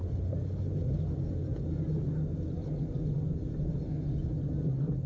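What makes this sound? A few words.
boat motor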